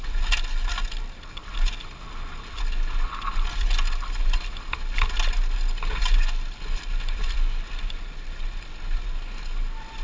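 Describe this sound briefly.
Mountain bike ridden down a rough dirt trail, recorded from a helmet-mounted camera: wind rumbling on the microphone, with rattles and knocks from the bike and tyres over the bumps.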